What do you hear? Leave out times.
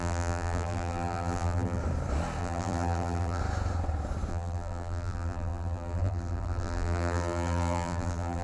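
Yamaha XT660's single-cylinder engine running under way, its revs climbing and falling repeatedly as the rider accelerates, shifts and backs off.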